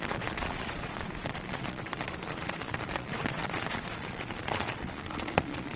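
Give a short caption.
Steady rain hissing on a wet road and trees.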